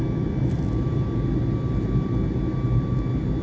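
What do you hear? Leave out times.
Jetliner cabin noise in flight, heard from a window seat: a steady roar of jet engines and airflow with a thin, steady whine above the low rumble.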